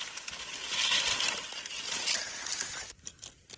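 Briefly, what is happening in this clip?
Dry, thorny brush being dragged through long grass.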